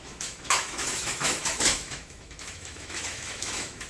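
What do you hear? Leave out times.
Thin plastic mattress wrapping crinkling and rustling in irregular bursts as it is slit with a knife and pulled back by hand.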